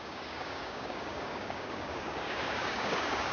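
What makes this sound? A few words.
ocean waves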